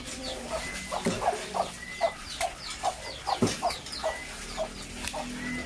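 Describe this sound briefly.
Chickens clucking over and over, with a few sharp clicks from a knife cutting into the rubber jacket of a coaxial cable.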